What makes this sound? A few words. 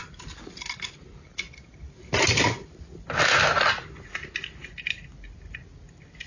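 toy cars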